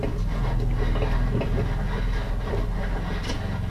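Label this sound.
metal parts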